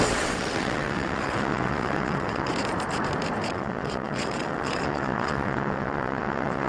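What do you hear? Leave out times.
Wind rushing over the onboard camera of a discus-launch glider in flight: a loud steady rush that starts abruptly at the launch.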